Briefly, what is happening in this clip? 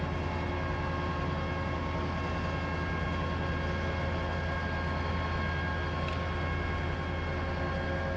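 Steady running of an M270 MLRS tracked launcher vehicle, with a steady whine held over it during a rocket-pod reload.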